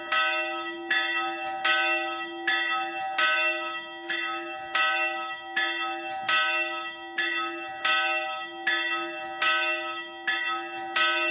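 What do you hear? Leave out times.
Early-18th-century Nuspicher bronze church bell ringing as it swings.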